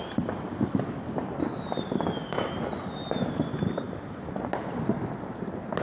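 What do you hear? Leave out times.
Fireworks going off all around: irregular pops and sharp bangs over a crackle, with several faint high whistles that fall in pitch.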